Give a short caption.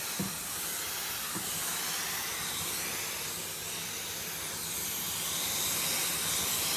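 Vacuum cleaner running steadily, its suction hissing at a brush nozzle drawn through a cat's fur.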